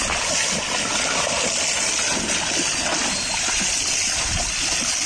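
Shallow pond water splashing and sloshing as people wade through it and drag a fishing net along.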